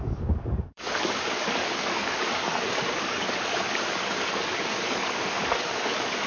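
Small waterfall spilling over a mossy rock ledge onto stones: a steady rush and splash of falling water. It starts abruptly about half a second in, after a brief low rumble.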